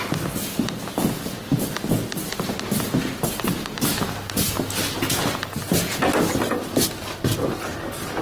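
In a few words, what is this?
footsteps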